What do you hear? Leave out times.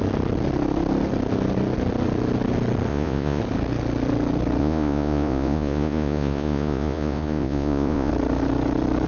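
Honda XR650L's single-cylinder four-stroke engine running steadily under way, its note shifting a little up and down.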